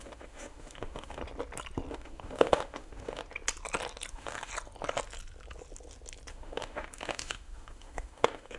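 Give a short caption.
Close-miked eating: biting and chewing pieces of chicken stir-fried with lemongrass and chili, with crunches and wet mouth clicks.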